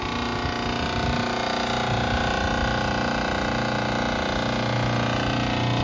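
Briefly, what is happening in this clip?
2012 Bryant Evolution two-stage heat pump outdoor unit running in its defrost cycle: the compressor hums steadily with several steady tones over a low, uneven rumble of wind on the microphone.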